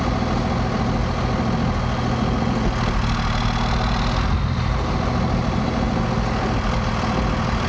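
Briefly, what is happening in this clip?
Dodge pickup's 24-valve Cummins inline-six turbodiesel running steadily.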